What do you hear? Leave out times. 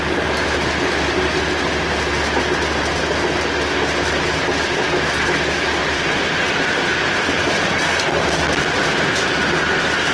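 EuroCity train's passenger coach running at speed, heard from inside: a steady rumble of wheels on rail with a faint high whine, broken by a few sharper knocks.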